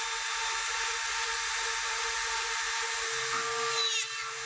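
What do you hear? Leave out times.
Rotary tool used as the spindle of a homemade wooden CNC router, running with a steady high whine.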